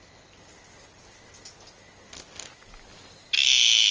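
Cicada giving a loud, steady distress buzz that starts suddenly about three and a half seconds in, the call it makes when it feels threatened. Before it, only a few faint clicks.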